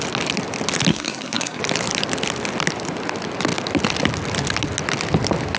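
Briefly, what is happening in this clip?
Footsteps crunching in fresh snow, many irregular crisp crunches over a steady hiss of wind-driven snowfall.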